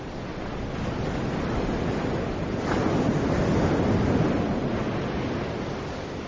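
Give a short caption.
Sea surf breaking on a sandy beach: a steady rush of waves crashing and washing up the sand.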